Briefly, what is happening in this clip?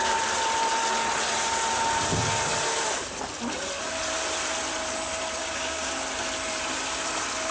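Electric jet-drive pump of a DIY jet surfboard running on test, its motor whining over the gush and splash of the water jet churning into a tank.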